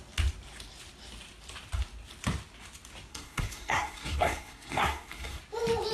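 Boston terrier puppy giving a few short, high yips and barks in the second half, the last one falling in pitch. A few light knocks come earlier.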